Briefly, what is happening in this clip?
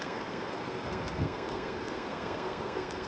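Scattered light clicks and scrapes of a metal table knife against a small glass bowl as cream is scooped out to spread on a cake, over steady faint background noise.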